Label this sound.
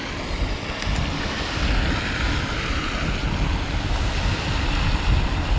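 wind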